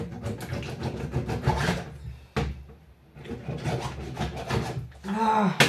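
Knife scraping and cutting against a wooden cutting board as the membrane is trimmed off raw liver, in irregular strokes. Near the end there is a brief squeak followed by a sharp click, the loudest moment.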